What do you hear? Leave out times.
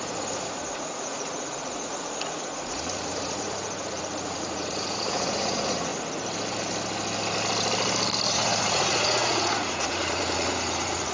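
The engine of a 1977 Ford F-150 4x4 pickup runs and revs as the truck plows through deep snow, its note rising and falling several times.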